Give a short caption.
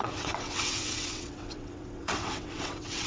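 A metal spoon scooping raw cane sugar from a paper bag and stirring it into a stainless saucepan: soft rustling from the bag and sugar, with two sharp clinks of spoon on pan.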